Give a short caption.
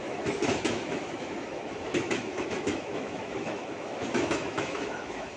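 Train running along the track, heard from inside a coach.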